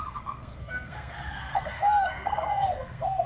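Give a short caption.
Zebra dove (perkutut) cooing.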